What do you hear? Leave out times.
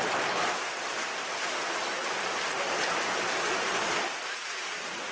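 Water rushing and splashing in the churned wake of a moving motorboat, a loud steady hiss of spray and waves, with a faint low engine hum underneath in places.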